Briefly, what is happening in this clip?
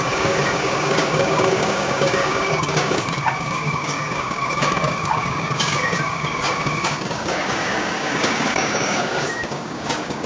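Overhead hoist lifting and shifting a heavy steel shaft slung in a chain.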